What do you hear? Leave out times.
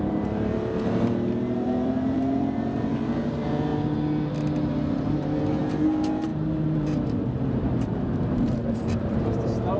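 Car engine heard from inside the cabin during hard track driving, its pitch climbing under acceleration and falling back at gear changes and braking.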